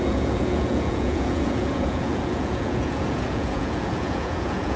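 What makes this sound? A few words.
diesel locomotive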